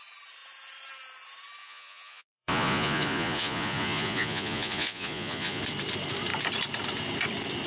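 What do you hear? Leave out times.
Angle grinder's abrasive disc grinding a steel axe head cut from a car leaf spring: a steady hissing scrape.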